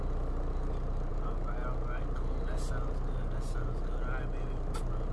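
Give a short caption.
Steady low drone of a semi-truck's engine heard inside the cab, with faint talking over it.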